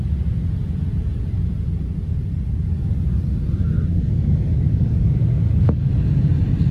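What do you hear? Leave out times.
Steady low rumble of an airliner's engines and airflow heard inside the passenger cabin on approach.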